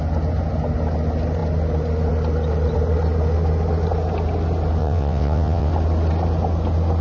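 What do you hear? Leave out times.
Komatsu D41P crawler bulldozer's diesel engine running steadily and loud.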